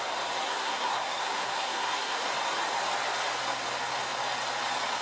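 KiHa 40 diesel railcar's engine idling steadily while the train stands at the platform.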